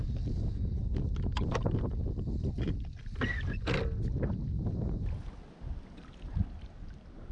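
Wind rumbling on the microphone aboard a small boat drifting with its electric motor dead, with a few sharp knocks and clatters of gear being handled, the loudest about three and a half seconds in.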